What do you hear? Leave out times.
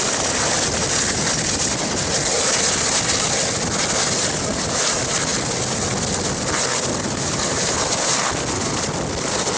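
Helicopter running steadily and loudly, its rotor and turbine noise filling the sound.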